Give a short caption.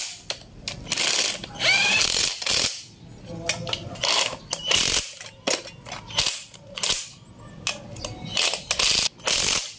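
Cordless impact wrench running bolts into the crankcase cover of a 5 hp gasoline engine, hammering in repeated short bursts with pauses between them.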